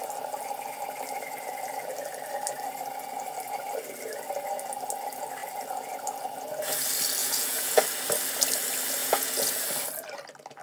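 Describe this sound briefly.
Bathroom sink tap running steadily during tooth brushing.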